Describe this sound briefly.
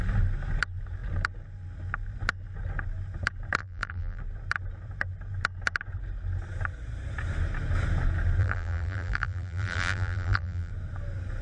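Engine of an off-road trial car heard from inside the open cab, revving up and dropping back as the car works over rough ground.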